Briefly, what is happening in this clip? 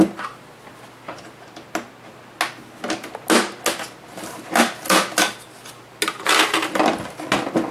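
Scattered plastic clicks, taps and knocks of a Dell XPS M1210 laptop's case being handled: the laptop is turned over and set down on the desk, its lid is opened, and the hinge cover above the keyboard is pried off.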